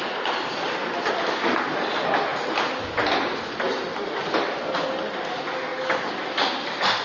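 Table tennis balls clicking off bats and tables, with irregular, overlapping taps from two rallies going at once.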